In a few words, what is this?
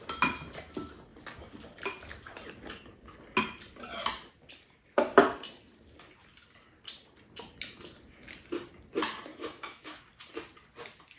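cutlery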